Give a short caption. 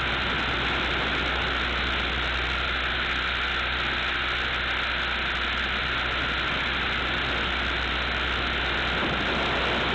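Electric RC helicopter's motor and rotor running steadily in flight, heard through a small onboard camera microphone as a loud, even whir with a constant low hum.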